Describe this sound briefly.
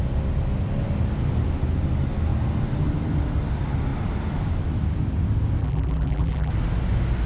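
Road traffic passing steadily on a city street.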